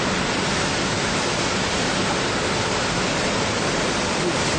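Steady, even rushing of running water, with no breaks or changes in level.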